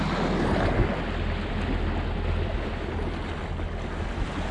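Wind blowing across the microphone and water rushing along the hull of a sailboat under sail: a steady rushing noise with a low rumble.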